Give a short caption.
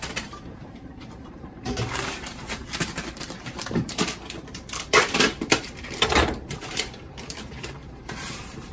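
Foil soup-mix sachets crinkling and rustling as they are opened and the dry mix is emptied into a pot.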